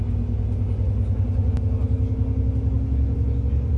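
Alexander Dennis Enviro 400 MMC double-decker bus under way, heard from inside the upper deck: a steady low engine and road rumble, with one sharp click about two seconds in.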